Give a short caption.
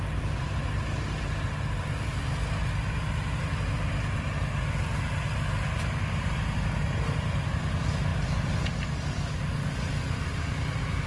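Racing lawn tractor's small engine running steadily as the modified garden tractor on knobby tyres crawls up a muddy trail.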